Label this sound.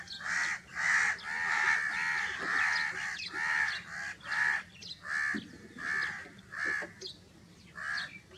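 crow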